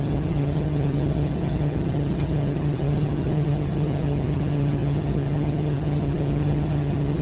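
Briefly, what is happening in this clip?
Strong thunderstorm wind blowing steadily, a low rushing noise with no gusts or breaks standing out.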